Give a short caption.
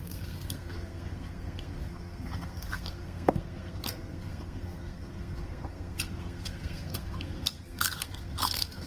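Close-miked eating of fish and rice by hand: wet chewing and mouth sounds, with scattered crisp clicks and a few louder crunches.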